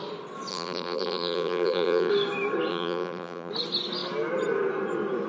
Deer rut - Brame Cerf 02
Deer rut - Brame Cerf
OKM II binaural capsules
ZoomH5
Senheiser MKE600
nature, deer, animals, forest, cerf, field-recording